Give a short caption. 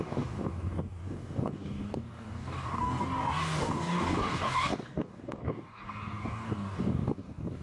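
Mazda RX-7 (FC3S) drifting: tires squealing in three long stretches while the engine revs up and down, with a few sharp pops in between.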